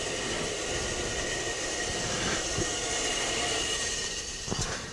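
Bench brake lathe running steadily with a differential case turning on its arbor, then falling away near the end as it is switched off, followed by a couple of light clicks.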